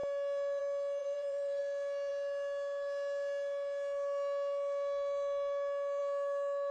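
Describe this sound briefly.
Fedelcode dual-rotor Mach 5 outdoor warning siren sounding the full-alert signal, a loud steady tone held at one pitch with no rise or fall. It runs sluggishly and never reaches full speed.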